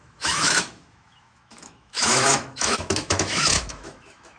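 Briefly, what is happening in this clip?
Cordless drill/driver running in short bursts, driving screws into a dryer's sheet-metal rear panel, with quiet pauses between screws.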